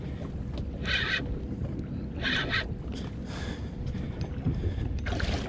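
A boat motor running under a steady wash of wind on the microphone. About a second in, and again about two and a half seconds in, a fishing reel's drag gives a short buzz as the hooked cobia pulls line.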